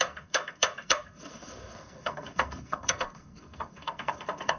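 Light metal clicks and taps in irregular clusters: hand tools and the rocker arms being worked on the exposed valve gear of an air-cooled VW engine during a valve adjustment.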